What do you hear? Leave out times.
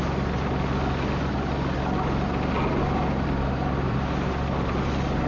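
A boat motor running steadily: an even, unbroken engine hum under a rushing noise.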